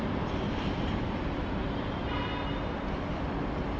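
Steady background noise, heaviest in the low range, with a faint high tone briefly a little over two seconds in.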